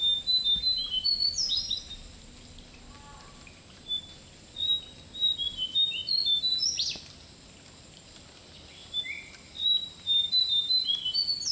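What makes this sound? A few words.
songbird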